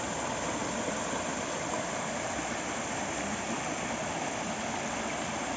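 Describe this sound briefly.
Waterfall pouring close by: a loud, steady, even rush of falling water.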